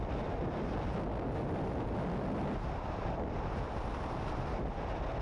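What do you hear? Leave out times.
Loud, steady rush of freefall wind buffeting the camera's microphone, low and unbroken throughout.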